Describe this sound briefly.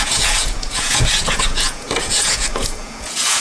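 A kitchen knife slicing through raw chicken thigh, the blade rasping against a wooden cutting board in a run of strokes.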